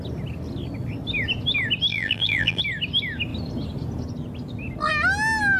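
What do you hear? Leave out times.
Birdsong chirping in repeated quick falling notes.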